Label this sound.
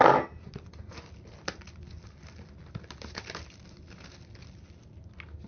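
plastic wrapping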